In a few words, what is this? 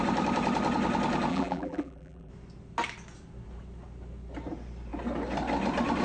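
sewing machine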